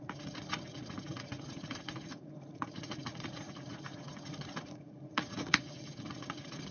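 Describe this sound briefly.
Resin die rubbed by hand on a wet sheet of fine light-blue polishing paper.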